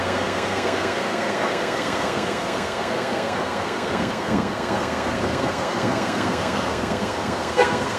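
Steady noise inside an elevated New York subway car on the 4 line, with a very short, high tone about seven and a half seconds in.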